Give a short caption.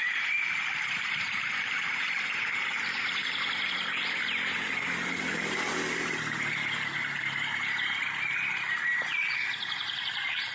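Several birds chirping and calling over a steady high hiss.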